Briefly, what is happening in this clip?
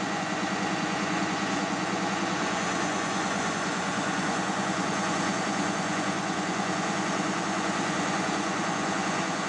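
Ford F-550 truck engine idling steadily with the PTO engaged, driving the hydraulic pump while the Altec AT37G aerial lift boom is operated.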